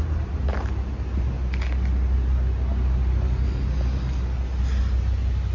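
Steady low rumble of outdoor urban background noise, with a few faint knocks about a second and two seconds in.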